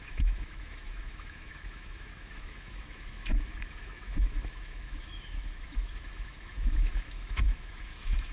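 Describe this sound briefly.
A shallow rocky creek trickling, with footsteps sloshing and crunching over the wet stones of the streambed. A few short low thumps stand out.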